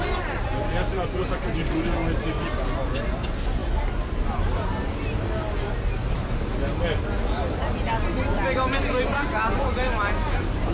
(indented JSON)
{
  "title": "Sao Paulo, Praca da Liberdade near subway entrance",
  "latitude": "-23.56",
  "longitude": "-46.64",
  "altitude": "775",
  "timezone": "Europe/Berlin"
}